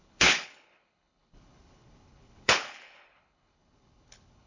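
Two sharp shots, about two seconds apart, from a Humbert Safegom 11.6 mm rubber-bullet defence revolver firing primer-driven rubber balls from a disposable polymer cylinder, each with a short ringing tail. A faint click follows near the end.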